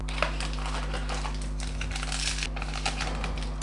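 Glossy trading cards being handled: stiff card stock sliding and scraping against other cards as one is set down on a pile and the next is taken up, in an irregular run of scratchy sounds with a couple of sharp clicks.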